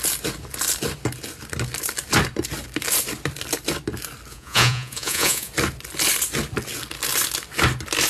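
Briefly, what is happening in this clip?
Red iceberg slime.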